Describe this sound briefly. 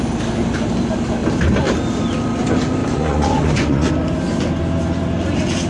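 MAZ 203.065 city bus heard from inside the cabin while on the move: its diesel engine drones steadily over rattles and clicks from the body.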